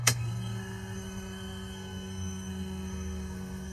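A click just after the start, then the electric motor of a Mercruiser power trim/tilt pump running with a steady hum as the Alpha One Gen 2 sterndrive tilts up toward trailer position.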